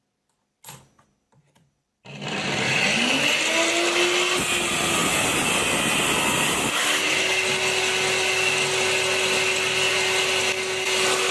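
Electric angle grinder in a bench stand spinning up and running steadily as a steel nail is ground on its abrasive disc. It starts about two and a half seconds in and stops about a second before the end.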